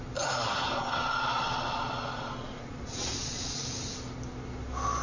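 A man breathing loudly and deliberately in and out through a held yoga pose: a long breath, a shorter, hissier one about three seconds in, and another near the end with a faint whistle in it.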